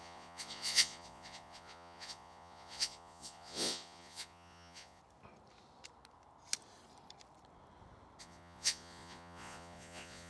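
Scattered sharp clicks and taps from handling the awning's clips and fittings, with one brief louder swish about three and a half seconds in.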